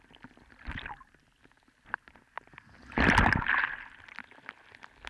Santa Croce. Seashore. - Sta. Croce seashore high quality
Sorgenti di Aurisina Province of Trieste, Italy